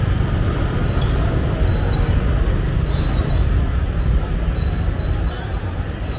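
Steady low rumble of city street traffic, with short, thin, high-pitched whistling tones coming and going.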